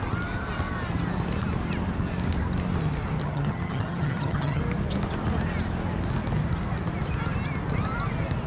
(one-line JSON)
{"title": "New Taipei City, Taiwan - Evening in the park", "date": "2012-02-12 17:08:00", "description": "Dog, kids, basketball, Traffic Noise, Rode NT4+Zoom H4n", "latitude": "25.07", "longitude": "121.47", "altitude": "2", "timezone": "Asia/Taipei"}